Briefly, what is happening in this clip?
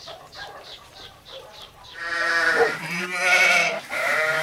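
Sheep bleating.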